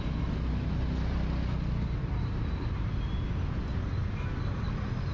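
Street traffic: motor vehicle engines running close by, a low rumble that is strongest in the first two seconds and eases after.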